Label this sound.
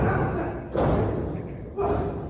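wrestling ring impacts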